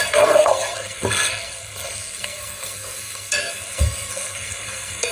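Sliced onions frying in oil in an aluminium pot with a faint sizzle, stirred by a steel ladle that scrapes the pot in several separate strokes. The onions are still pale, at the start of being fried to brown.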